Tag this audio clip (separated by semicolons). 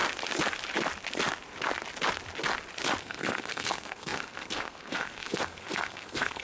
aussen; concrete; crispy; crunchy; dirt; draussen; dreckiger; exterior; fast; field-recording; foot; footstep; footsteps; gehen; laufen; path; run; running; schnell; schritte; slow; steiniger; step; steps; stone; walk; walking; way; weg